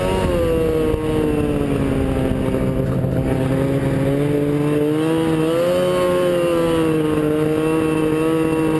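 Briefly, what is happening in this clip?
Arctic Cat F7 snowmobile's two-stroke twin engine running under way, its pitch rising and falling several times as the throttle is eased and opened again.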